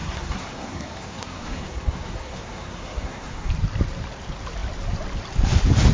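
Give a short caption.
Shallow creek flowing over a stony bed: a steady rush of running water.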